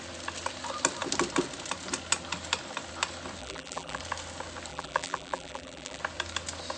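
Long wooden chopsticks tapping and scraping against a frying pan in quick, irregular clicks as they poke and stir beaten egg, with faint sizzling from the egg setting in the hot pan.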